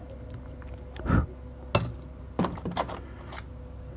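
About four small clicks and scrapes of a hobby-knife blade on a feature phone's circuit board, prying off the capacitor that is shorting the battery (VBAT) line. A faint steady hum runs underneath.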